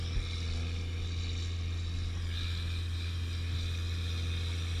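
Tracked snowcat running steadily as it tows a string of kayaks up a snow slope: a constant low engine drone with a steady hiss over it, and one brief bump under half a second in.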